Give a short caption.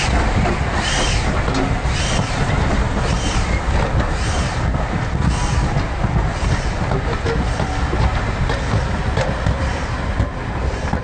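Small steam tank locomotive working past.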